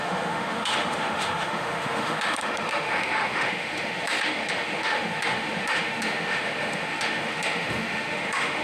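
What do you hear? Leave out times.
Irregular clicks and taps, a few of them loud, from a plastic play stick and a cat's paw knocking against a laminate cabinet, over a steady faint hum.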